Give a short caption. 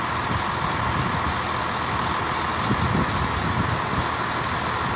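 Class 220 Voyager diesel multiple unit pulling away.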